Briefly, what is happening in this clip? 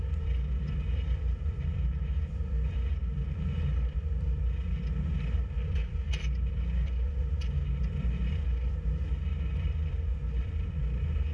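A boat's engine running steadily while the boat steams along.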